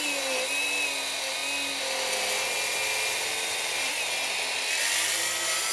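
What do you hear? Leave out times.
Milwaukee M12 Fuel brushless circular saw with a 36-tooth finish blade making a full-depth cut through hard maple. The motor runs loaded in the cut on an XC 4.0 battery.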